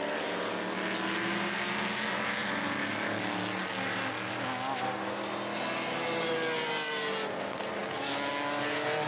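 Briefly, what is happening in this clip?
Matech Ford GT GT1 race car's 5.3-litre Roush Yates V8 at racing speed, revving up through the gears with quick upshifts, several times over.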